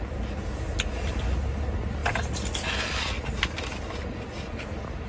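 Spoon scraping and rustling through lettuce in a salad container, with a few sharp clicks and a scratchy burst of rustling about two and a half seconds in, over a steady low rumble inside the car.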